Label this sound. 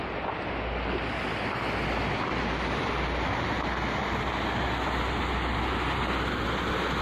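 wind and waves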